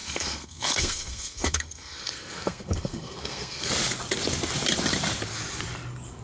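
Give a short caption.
Scattered clicks, knocks and rustling as a child car seat is unlatched and lifted out of a car's back seat.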